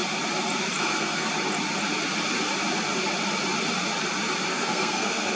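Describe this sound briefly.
Loaded SHACMAN F3000 dump truck driving away through loose, sandy soil, its Weichai WP10 inline-six diesel running steadily under load. The sound is an even noise with no clear engine note.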